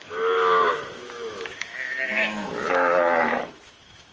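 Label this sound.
calf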